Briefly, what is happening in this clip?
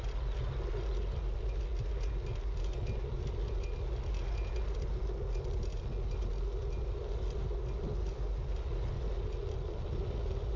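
Wind buffeting the microphone of a bike-mounted camera while cycling, a steady low rumble.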